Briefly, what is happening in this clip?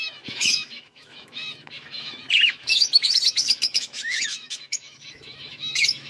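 A flock of budgerigars chattering, with quick high chirps and warbling calls that come and go in many short bursts.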